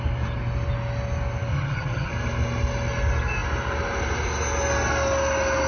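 Electric ducted fan (a 64 mm EDF unit from an E-Flite F-15) of a foam RC F-117 jet whining in flight. It grows louder over the last second or two as the jet passes closer, its pitch falling.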